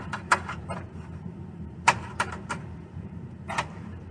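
Sharp clicks and taps of a utensil against a baking pan as sauced chicken thighs are flipped over, in three quick clusters about one and a half to two seconds apart.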